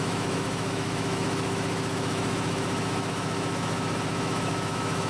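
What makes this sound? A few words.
air compressor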